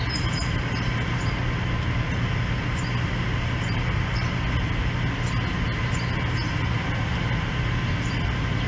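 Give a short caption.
A steady mechanical hum: a constant low drone with a few fixed higher tones and no change in level. A few brief high chirps are heard over it.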